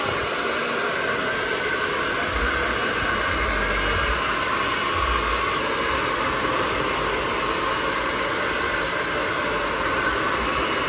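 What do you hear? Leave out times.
Handheld electric hair dryer blowing steadily as hair is dried after a haircut.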